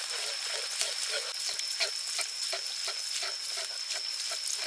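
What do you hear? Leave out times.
A cleaver chops carrots on a wooden board, a couple of sharp knocks.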